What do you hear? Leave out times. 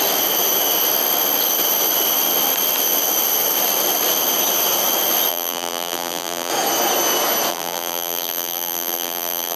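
Steady outdoor insect chorus: several continuous high-pitched buzzing tones held without a break, over a low even background hiss.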